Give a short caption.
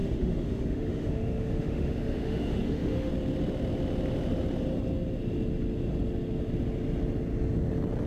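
Kymco Quannon 125 motorcycle's single-cylinder four-stroke engine running steadily at cruising speed, its pitch shifting slightly now and then, with heavy wind rush over the helmet-mounted microphone.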